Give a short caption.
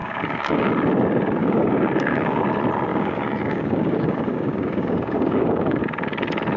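Eurocopter AS350-family Squirrel helicopter flying low and approaching.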